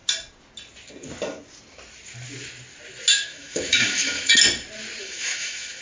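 Steel snake hook clinking and scraping on a tiled floor while a cloth snake bag is twisted and rustles. There are a few sharp clinks, the loudest about four and a half seconds in.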